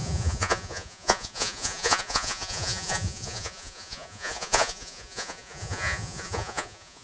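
A cardboard box of trading cards being opened by hand and its foil card packs handled: faint crinkling and rustling of the wrappers, with sharp clicks and snaps of cardboard scattered throughout.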